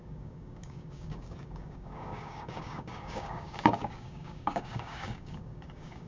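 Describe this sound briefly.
A cardboard trading-card box is handled and opened: rubbing and scraping of cardboard.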